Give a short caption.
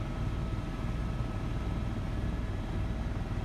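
Helicopter in flight heard from inside the cabin: steady, loud rotor and engine noise with a fast low throb and a few faint steady whining tones above it.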